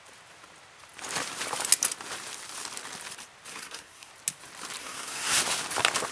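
Rustling and crinkling of a nylon stuff sack being opened and emptied, starting about a second in, with a few sharp clicks among it and the loudest handling near the end.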